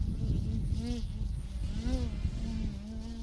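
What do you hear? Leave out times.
Electric outrunner motor and propeller of a model aerobatic plane (T-MOTOR AM670 in a 67-inch Pilot RC Slick) buzzing in flight, its pitch swelling up and dropping back with repeated throttle bursts.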